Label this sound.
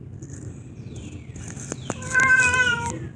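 cat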